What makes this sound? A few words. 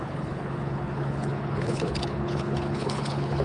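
electric motor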